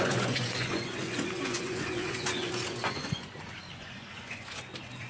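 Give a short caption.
Rustling and scattered knocks of a phone being handled and moved close to the mic.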